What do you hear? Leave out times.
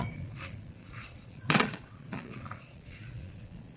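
A knife cuts through a block of tofu, tapping a plastic cutting board a few times.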